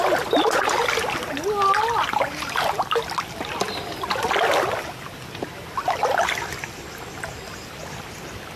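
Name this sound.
wading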